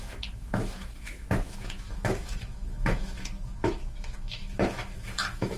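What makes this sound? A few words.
footsteps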